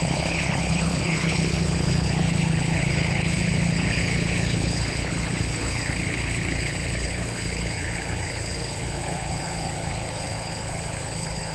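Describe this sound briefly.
Outdoor ambience of insects buzzing and chirping.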